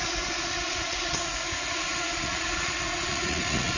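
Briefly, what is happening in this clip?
A swarm of light-show drones hovering overhead: a steady hum of many propeller tones at once.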